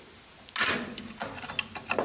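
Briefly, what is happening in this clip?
Irregular clicks and light metal rattles from a metal electrical junction box, its wires and wire strippers being handled while a ground wire is connected.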